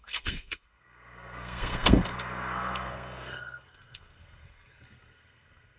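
Eurasian jays moving at a twig nest on a wooden platform. A couple of sharp clicks come near one second. Then a rustling rush, like wings, builds to a single knock about two seconds in, where a jay lands on the wooden beam, and dies away about a second later.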